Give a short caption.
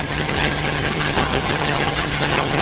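Bulldozer working: its diesel engine runs steadily with heavy mechanical noise, swelling and easing.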